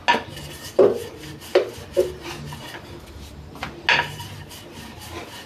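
Wooden rolling pin rolling out dough on a floured granite countertop, a low rubbing broken by several sharp wooden knocks as the pin meets the counter. The loudest knocks come about a second in and about four seconds in.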